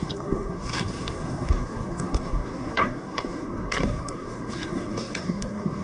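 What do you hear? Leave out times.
Eating: biting and chewing with scattered short clicks and taps.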